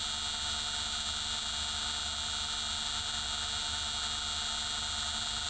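Variable-speed brushless DC servo motor belt-driving an 8 mm watchmaker's lathe, running steadily with an even hum and hiss.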